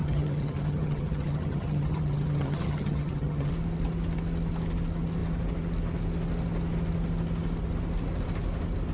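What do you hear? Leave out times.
Peterbilt semi truck cruising at steady highway speed, heard from inside the cab: a constant low engine drone over road rumble.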